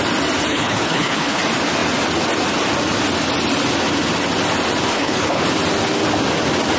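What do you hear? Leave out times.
Sawmill production line running: steady loud mechanical noise of chain transfers and live-roll conveyors moving lumber through the mill.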